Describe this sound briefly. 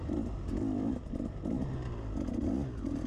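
KTM dirt bike engine revving up and down as it is ridden hard along a trail, heard close from the bike itself, with clatter from the chassis over bumps.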